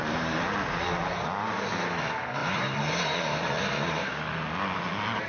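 Vintage motocross bike engine revving up and down repeatedly under load as it climbs the hill, its pitch rising and falling several times and fading somewhat toward the end.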